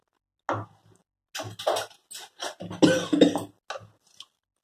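Spatula stirring the watery tomato chutney in a steel pan: a run of short, irregular scraping strokes with brief gaps between them.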